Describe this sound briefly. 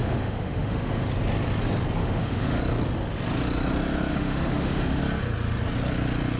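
Yamaha motocross bike engine under way, revving up and easing off over and over.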